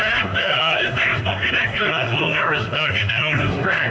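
A man talking steadily into a hand-held microphone, with a steady low hum underneath.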